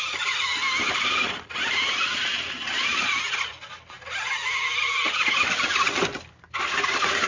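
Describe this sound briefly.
Remote-control amphibious truck's small electric drive motors whining while it drives through snow.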